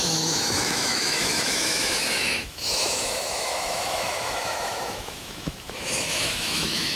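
A woman breathing slowly and audibly: three long breaths, each a soft rush of air, with short pauses between them.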